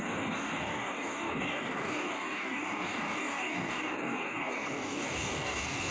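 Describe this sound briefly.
Steady rumble and rattle of a passenger train running on the rails, heard from inside a carriage, with a few sharp knocks along the way.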